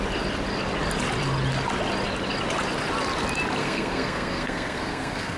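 Shoreline ambience: calm water lapping and trickling among rocks, with a few faint bird chirps.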